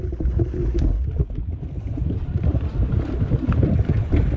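Wind buffeting the microphone of a camera mounted on a mountain bike, over the rumble of tyres rolling on a dirt trail, with the bike rattling and clicking over bumps.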